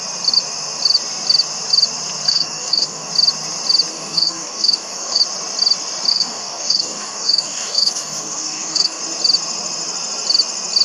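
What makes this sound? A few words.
cricket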